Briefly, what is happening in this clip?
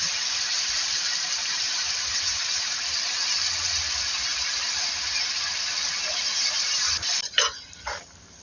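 Raw minced mutton frying in hot oil and onion-tomato masala in an aluminium pot.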